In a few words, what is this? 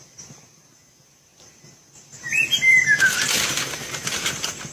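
shama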